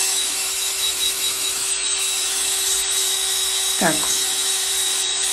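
Electric manicure drill running at a steady speed, a fine bit working around the cuticle of a fingernail; a steady, even whine.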